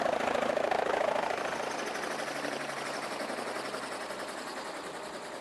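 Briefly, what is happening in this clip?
Robinson R44 Raven II helicopter hovering close to the ground, its six-cylinder Lycoming piston engine and rotor running loud and steady with a low beating pulse.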